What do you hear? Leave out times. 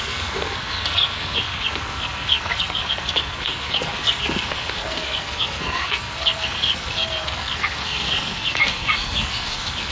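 Mallard ducklings peeping: a near-continuous stream of rapid, high, falling peeps from several chicks at once.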